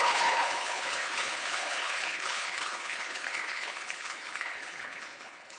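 Audience applauding, with a cheering voice over the clapping at the start; the applause dies away near the end.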